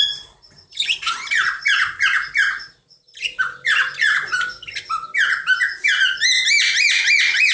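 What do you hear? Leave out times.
Cockatiel singing.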